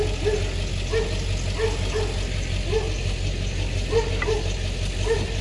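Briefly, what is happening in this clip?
A vehicle engine idling steadily, most likely the tow vehicle hitched to the camper.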